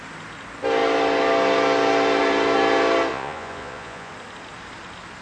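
Diesel locomotive air horn sounding one long blast of about two and a half seconds, a multi-note chord, starting about half a second in.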